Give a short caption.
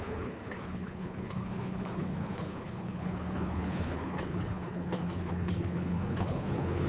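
Flat metal scrapers clinking and scraping on a stone slab as hot sugar syrup is scraped up and folded: scattered sharp metallic clicks over a steady low hum.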